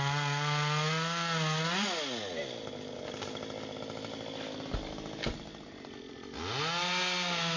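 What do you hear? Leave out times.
Stihl two-stroke chainsaw cutting eucalyptus wood.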